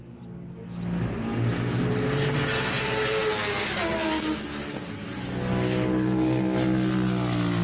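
Racing motorcycles at full throttle on a track straight, their engines screaming at high revs, the pitch rising and falling as bikes pass. The sound eases about four and a half seconds in and swells again as another bike comes by near the end.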